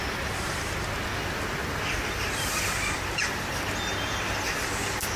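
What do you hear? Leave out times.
Seagulls calling a few times in short cries over a steady low hum and wash of background noise.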